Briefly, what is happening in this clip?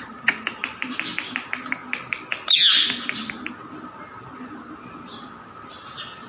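Rose-ringed parakeet calling.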